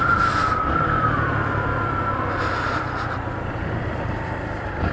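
Motorcycle engine running as it rides along at low speed, with road and wind noise. A thin whine over the engine eases lower in pitch a second or two in.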